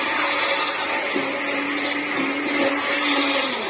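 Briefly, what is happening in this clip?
Electric hand blender running steadily in a pressure cooker pot, puréeing boiled raw mango with water.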